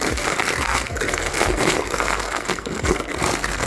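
Clear plastic bag crinkling in the hands as a white silicone resin mold is pulled out of it: a continuous run of small crackles and rustles.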